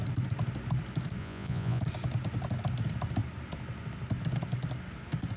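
Typing on a keyboard: quick, irregular keystroke clicks.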